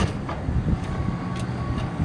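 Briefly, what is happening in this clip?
Aluminium mounting rail being slid onto the bolt lugs of metal roof brackets: metal scraping and clicking.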